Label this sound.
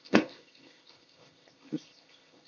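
knife chopping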